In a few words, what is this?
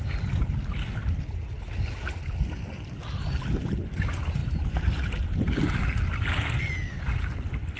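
wind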